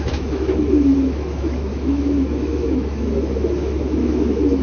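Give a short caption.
Many racing pigeons cooing without a break, their low coos overlapping one another, over a steady low hum.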